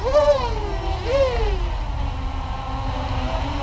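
FPV racing quadcopter hovering some way off: its KDE 2315 2050kv brushless motors and 6-inch props give a buzzing whine. The pitch rises and falls twice in the first second and a half as the throttle is blipped, then holds steady. A low steady rumble runs underneath.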